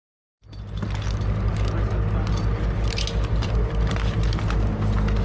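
After about a second of silence, a tree climber's harness gear clinks and jangles, with scattered sharp clicks, over a steady low rumble.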